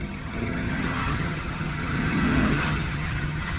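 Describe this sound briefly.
Off-road dirt bike engine heard from the rider's position, its pitch rising and falling over and over as the throttle is opened and closed along a rough trail.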